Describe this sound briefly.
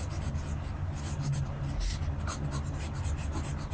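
Nahvalur Nautilus fountain pen's double broad nib writing cursive on paper: faint scratching in many short strokes.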